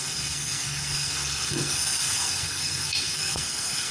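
Cooking oil heating in a hot kadhai, giving a steady faint hiss. There is one brief, sharp high-pitched pop about three seconds in.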